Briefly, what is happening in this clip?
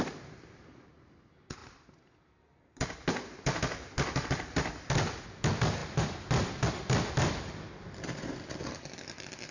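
Consumer fireworks going off close by in rapid runs of sharp bangs and crackles.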